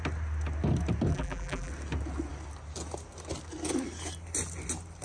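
Cooking utensils knocking and tapping, two sharp knocks about half a second in and lighter clicks after, over a steady low rumble.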